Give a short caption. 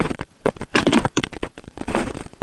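Footsteps crunching on the gravel ballast of a railway track, a faint, irregular series of steps.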